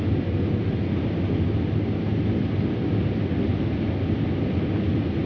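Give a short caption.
Combine harvester running steadily while harvesting corn: a constant, unchanging mechanical drone.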